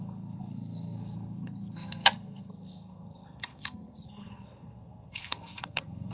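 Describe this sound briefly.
Machete chopping into young green coconuts.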